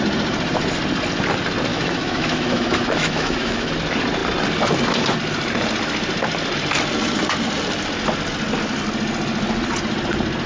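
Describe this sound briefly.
Small outboard motor on an inflatable dinghy idling steadily, with scattered sharp knocks and clicks over it.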